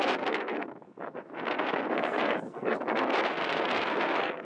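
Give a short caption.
Wind buffeting the camera microphone in gusts.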